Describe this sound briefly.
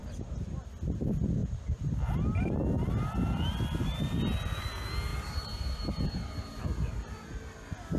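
Gusty wind buffets the microphone with uneven low rumbles throughout.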